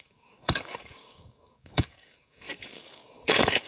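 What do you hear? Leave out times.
Steel hoe blade chopping into hard, stony, gravelly soil.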